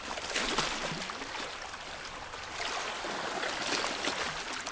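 Steady rushing water with short calls that glide up and down in pitch mixed through it. The sound cuts off sharply at the end.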